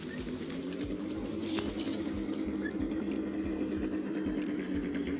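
Axial SCX10 RC rock crawler's electric motor and geared drivetrain whining steadily at crawling speed, with a few faint clicks as the tyres work over the rock.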